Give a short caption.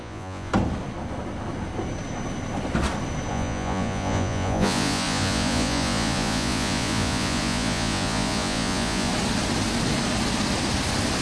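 Vertical packaging machine running, a steady hissing machine noise.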